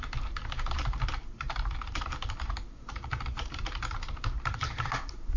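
Typing on a computer keyboard: many keystrokes in quick, uneven succession.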